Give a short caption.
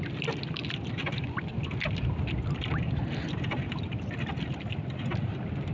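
Low, uneven wash of sea water and wind around a small outrigger fishing boat, with faint scattered clicks throughout.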